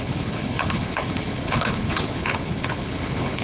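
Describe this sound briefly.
Light, irregular plastic clicks and taps from a screwdriver and fingers working on the plastic underside of an Acer laptop as its screws are taken out.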